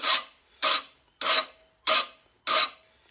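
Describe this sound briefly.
Flat hand file rasping across the steel tip of an old flat-blade screwdriver to reshape its deformed tip.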